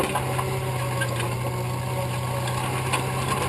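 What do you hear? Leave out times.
Tow truck's engine running under load as it pulls an SUV along the beach on a tow rope.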